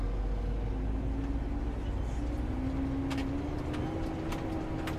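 Tractor engine running steadily while pulling a seed drill across the field: a continuous drone whose pitch rises slightly midway through, with a few faint clicks.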